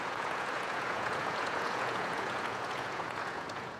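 Applause from a large seated assembly in a session hall, swelling up, holding steady, then dying away near the end.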